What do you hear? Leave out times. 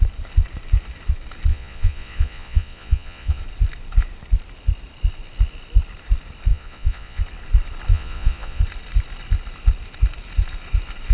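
Mountain bike ride heard through a rider-mounted action camera.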